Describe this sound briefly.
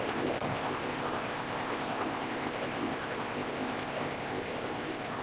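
Waterfall: water pouring down a rock face in a steady, unbroken rush.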